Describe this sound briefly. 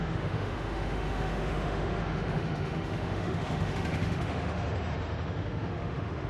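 Engines of vintage farm tractors running as the tractors drive past one after another, the sound swelling and fading with each pass over a steady low engine note.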